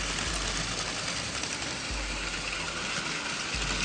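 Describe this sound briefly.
Plarail battery-powered toy trains running on plastic track: a steady small-motor whir with the rattle of wheels on the track.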